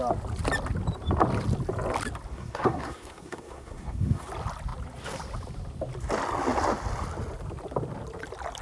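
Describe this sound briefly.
Cast net being hauled out of the water into a small boat: water splashing and streaming off the mesh, with knocks and low thumps against the hull.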